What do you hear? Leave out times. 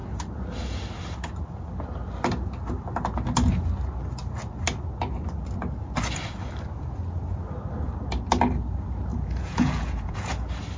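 Pliers working old locking wire out of the bolts of a Daimler Ferret's epicyclic wheel hub.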